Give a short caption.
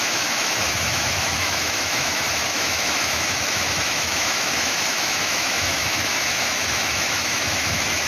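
Artificial waterfall cascading over stacked rocks into a pond: a steady, dense rush of falling water.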